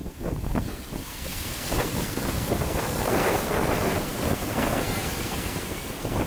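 Ocean surf breaking on a sandy beach, the wash rushing up the shore and growing louder from about a second in, with wind buffeting the microphone.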